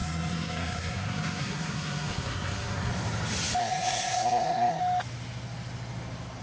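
Belt Railway of Chicago GP23ECO diesel locomotive running steadily as it pulls a cut of flatcars past. A short hiss of air comes about three seconds in, overlapped by a single steady high tone held for about a second and a half that cuts off abruptly.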